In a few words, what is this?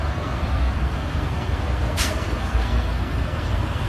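vehicle engine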